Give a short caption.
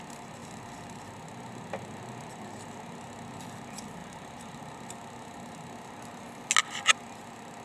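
Three short hisses of contact cleaner lubricant sprayed from an aerosol can through its straw into a laptop CPU fan's hub, lubricating the bearing to cure a noisy fan. A steady low hum runs underneath, and two sharp clicks come a little before the spraying.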